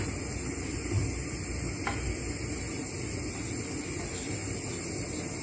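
A wooden spoon stirs chicken and carrots in a pan of simmering broth, with two light taps of the spoon against the pan, one at the start and one about two seconds in, over a steady hiss.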